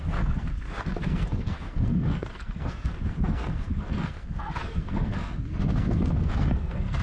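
Footsteps crunching along a dirt and gravel path at a walking pace, over a steady low rumble of wind buffeting the action camera's microphone.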